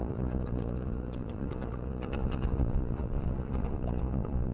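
Miniature ride-on train rolling along its track: a steady low rumble of the moving train, with a run of sharp clicks and rattles about two to three seconds in.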